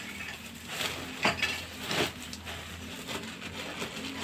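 Rustling and crinkling of a small tinsel-and-foil decorated Christmas tree and the plastic bag around it as it is handled, with two louder rustles about one and a half and two seconds in.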